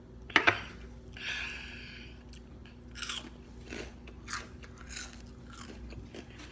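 A boy chewing a mouthful of crunchy hot Cheetos, with repeated short crunches, and two sharp knocks about half a second in.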